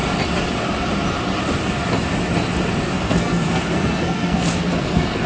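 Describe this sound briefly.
Train of PT INKA passenger coaches rolling past at platform side, wheels clattering over the rail joints, growing gradually quieter.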